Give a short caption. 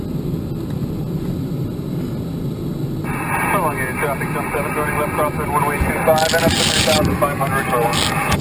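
Steady rush of airflow in the cockpit of a Schleicher ASW 27B sailplane in flight.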